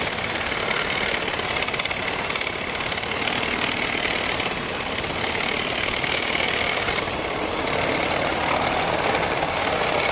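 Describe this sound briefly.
Motorized olive rake (olive harvester), a pair of rake combs driven by a small motor on a long pole, running steadily as it vibrates olives off the branches.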